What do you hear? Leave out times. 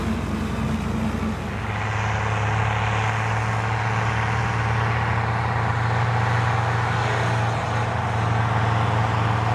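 Heavy diesel farm machinery running steadily under load.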